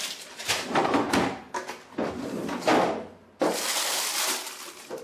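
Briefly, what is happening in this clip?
Kitchen work: an irregular run of knocks and clatters from doors, drawers and things being handled and set down on a counter.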